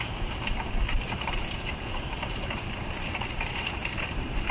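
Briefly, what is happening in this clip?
Salmon fillet sizzling and crackling in a foil pan on a barbecue grill: a steady hiss dotted with small pops.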